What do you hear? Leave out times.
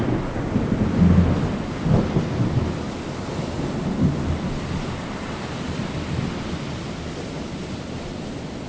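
Thunderstorm.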